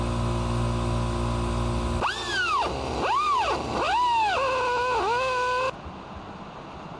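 Hand-held corded power drill motor running steadily, then its pitch rising and falling three times as the speed changes, cutting off suddenly about five and a half seconds in.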